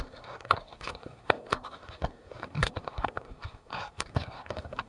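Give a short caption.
Handling noise as a small camera is set back up on a table.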